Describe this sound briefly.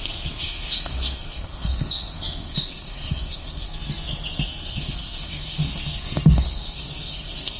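White-tailed eaglet chicks giving thin, high begging cheeps, many in quick succession, while an adult feeds them.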